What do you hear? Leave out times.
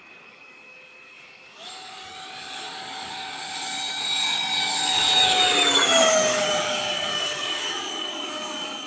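Electric ducted fan of a HET L39 model jet (HET 9305 fan unit on a Typhoon 700-68 motor) whining through a fast low pass.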